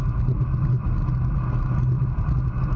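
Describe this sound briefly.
Steady wind rush and road rumble on a camera mounted on a road bike's handlebars, riding at about 24 mph.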